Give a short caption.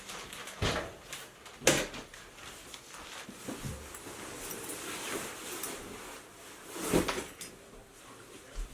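Someone moving about a small bedroom.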